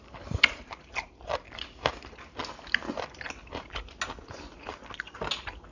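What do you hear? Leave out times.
Close-miked chewing and biting of a mouthful of rice cakes, beef and minari, with crisp crackles and a few louder bites. Light clinks of chopsticks on the plate come now and then.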